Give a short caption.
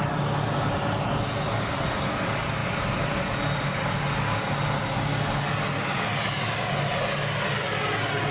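Grumman C-2 Greyhound's two Allison T56 turboprop engines running as it taxis: a steady propeller drone with a high turbine whine.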